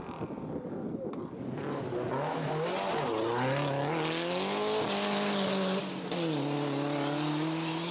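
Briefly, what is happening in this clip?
Fiat Coupe Turbo's engine revving hard through a slalom, its pitch climbing and falling again and again as the car accelerates, lifts off and changes gear.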